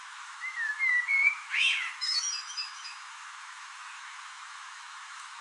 Walking Holme Foundry
In the river at the side of the foundry.